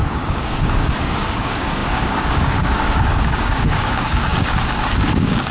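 A vehicle passing on the street, its tyre noise swelling through the middle and easing near the end, with gusts of wind rumbling on the microphone.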